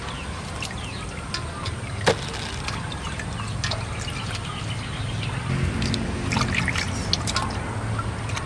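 Water splashing and dripping in a stainless steel bowl as napa cabbage leaves are washed by hand and lifted out, with many small splashes and drips.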